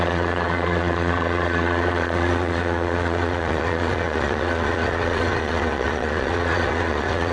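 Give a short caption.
Truck-mounted borewell drilling rig running at work: a loud, steady engine and compressor drone with a deep low hum, holding an even level throughout.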